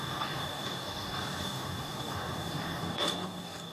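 A golf club striking a ball on a chip shot played off an indoor floor: one sharp click about three seconds in, over a faint low room hum.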